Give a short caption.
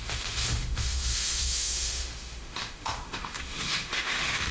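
Pages of a large hardcover photo book being turned and smoothed by hand: repeated paper swishes and rustles with scattered small taps and clicks.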